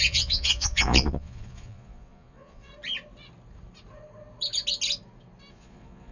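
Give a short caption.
Aviary birds flapping their wings in several loud flurries.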